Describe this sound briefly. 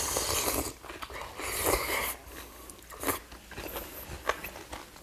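Close-up eating sounds: chewing and crunching food.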